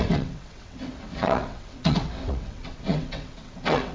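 Small mahogany spacer block being set and shifted against a plywood dinghy hull while positions are pencil-marked: a handful of light wooden knocks and scrapes, about six spread over a few seconds.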